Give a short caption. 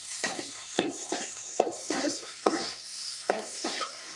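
Metal spatula scraping and knocking against a metal pan as cooked rice is stirred and tossed into chicken fried rice.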